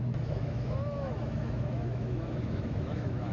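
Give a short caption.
Engines of classic cars running as they crawl past at low speed, a steady deep drone, over the chatter of a crowd.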